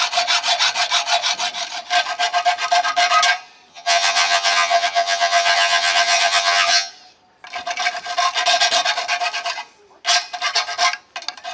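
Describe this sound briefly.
Copper tubing being cut to length, the cutter scraping rapidly against the pipe in about six bursts separated by short pauses, with a steady ringing note from the tube throughout the cutting.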